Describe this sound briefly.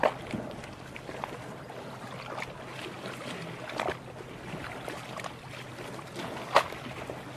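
Water lapping and splashing.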